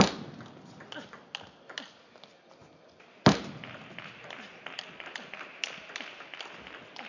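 Table tennis ball clicking off bats and table during rallies, with two loud sharp knocks about half a second and about three and a half seconds in.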